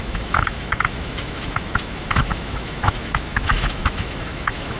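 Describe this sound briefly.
Footsteps through forest undergrowth: irregular crunches, snaps and clicks of leaf litter and twigs underfoot.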